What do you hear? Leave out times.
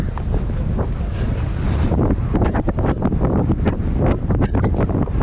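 Wind buffeting the microphone of a camera on a galloping pony, with the quick, repeated thuds of its hooves on the turf running through it.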